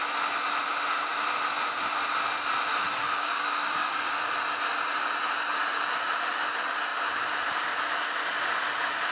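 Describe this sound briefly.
Electric heat gun running continuously, its fan blowing a steady airy rush with a low steady hum underneath.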